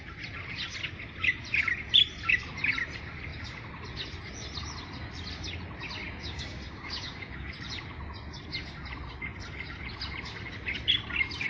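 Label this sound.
bird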